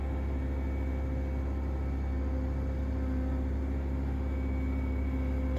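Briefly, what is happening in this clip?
Diesel engine of a tracked loader running steadily.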